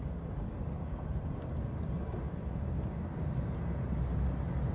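Freight train boxcars rolling past: a steady low rumble of steel wheels on the rails.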